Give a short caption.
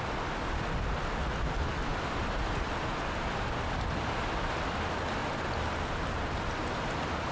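Steady rushing noise of a flooded river running high, with an uneven low rumble beneath it.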